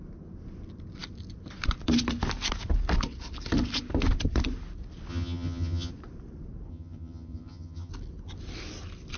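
Handling noise of a landed snook on wooden dock boards while the hook is checked: knocks, clicks and scrapes, loudest in a cluster of sharp knocks from about one and a half to four and a half seconds in, then quieter scraping.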